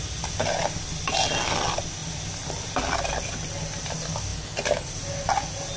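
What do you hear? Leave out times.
Steel ladle stirring a thick fish curry gravy in a clay pot, with irregular clinks and scrapes against the pot's side, over a steady low hum.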